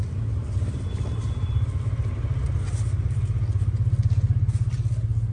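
A motor vehicle engine running close by, a low, rapid throbbing that swells about four seconds in and then eases, with a few faint clicks over it.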